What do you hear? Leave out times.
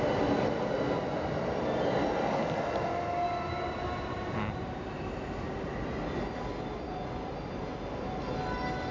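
E259 series Narita Express electric train pulling away from the platform and accelerating past.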